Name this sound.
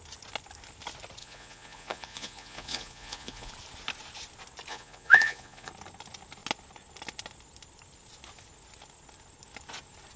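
handling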